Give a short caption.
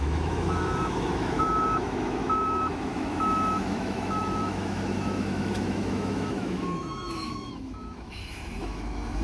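Heavy diesel engines of a dump truck and a wheel loader running and revving.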